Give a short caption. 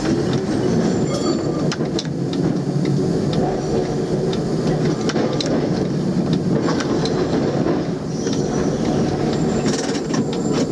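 Tram running along street track, heard from on board: a steady rumble of steel wheels on rail with scattered sharp clicks.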